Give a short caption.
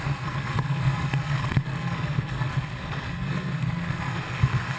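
Kawasaki ZX10R inline-four sport bike engine running at a steady freeway cruise, its note rising briefly a couple of times, with steady wind and road noise.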